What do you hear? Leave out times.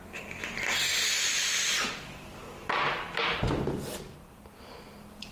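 A long draw on a large vape device.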